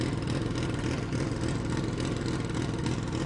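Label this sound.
race car engine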